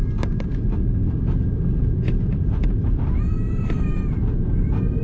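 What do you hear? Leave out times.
Airliner cabin noise, a loud steady low rumble. Over it, a small child's high voice cries out again and again in short falling wails.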